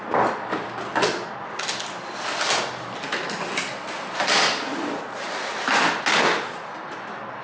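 Cardboard packaging being handled: a box's flaps opened and its cardboard insert tray slid up and out, in a series of short scrapes and rustles, the loudest about halfway through and a pair close together about six seconds in.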